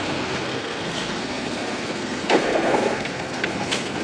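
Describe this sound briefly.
Tractor engine running as a tractor pulling a trailer passes close by, over general street traffic noise.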